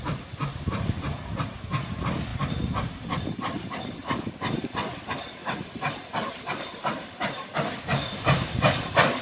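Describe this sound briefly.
Steam locomotive working slowly past at close range.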